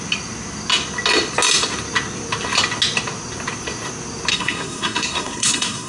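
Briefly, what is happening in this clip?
Irregular metallic clicks and clinks of hand tools on bolts and metal parts as a motorcycle's exhaust silencer is fitted back on, with a few louder knocks in between.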